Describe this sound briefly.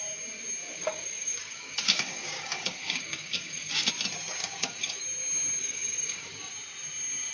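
Metal clinks and rattles of a wire spider strainer knocking against a steel pot and tray as parboiled potato sticks are lifted out.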